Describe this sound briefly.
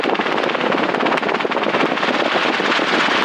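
Loud, steady helicopter engine and rotor noise heard inside the cabin of a small Robinson helicopter in cruise flight.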